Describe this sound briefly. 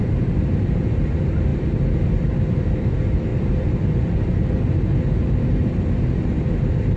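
Jet airliner cabin noise during takeoff and initial climb: the steady loud sound of the turbofan engines and airflow heard from inside the cabin, with a faint steady hum.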